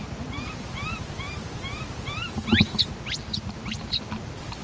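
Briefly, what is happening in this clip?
Baby macaque calling with many short, high, rising squeaks. A few louder sharp cries stand out at intervals.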